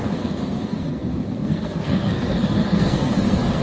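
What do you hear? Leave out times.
Small sea waves breaking and washing up a sandy beach.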